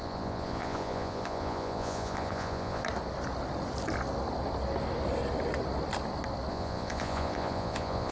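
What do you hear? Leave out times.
Two shots from a Beeman spring-piston break-barrel pellet rifle, each a single sharp crack.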